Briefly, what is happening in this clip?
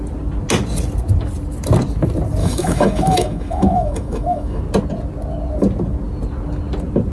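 Side cutters snipping the excess ends off plastic cable ties.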